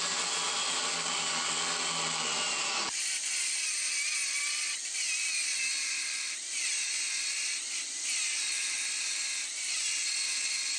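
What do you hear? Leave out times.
Angle grinder with a cutoff wheel cutting through a steel canister Damascus billet, running with a steady high whine.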